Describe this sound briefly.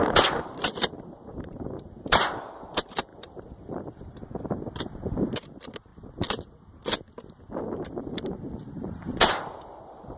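Repeated shotgun shots fired in irregular succession, some loud and close, others fainter, over a rushing noise.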